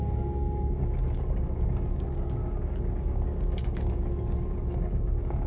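Kobelco mini excavator's diesel engine running steadily under load, heard from inside the cab, as its log grab rips roots and brush out of the ground. Wood cracks and snaps over the engine, in bursts about three and a half seconds in and again near the end.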